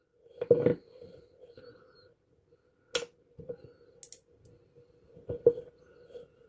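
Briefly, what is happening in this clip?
Homemade battery-and-capacitor spot welder firing on nickel strip through copper probes.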